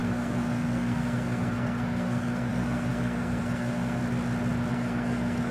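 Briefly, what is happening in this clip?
Proctor-Silex microwave oven running with a steady hum.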